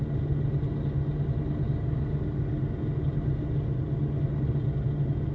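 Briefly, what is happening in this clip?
Vehicle engine running steadily under way, a constant low drone heard from inside the cab.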